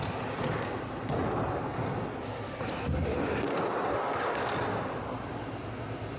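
Radio-controlled monster truck tumbling and bouncing on a concrete floor. Its tyres and chassis land with sharp thumps about a second in and twice around two and a half seconds in, over wheel and floor noise.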